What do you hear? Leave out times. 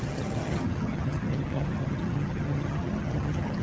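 Steady low mechanical drone with a constant hum in it, unchanging throughout.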